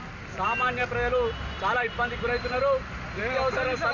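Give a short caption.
A man speaking in Telugu without pause, over a low rumble of street traffic.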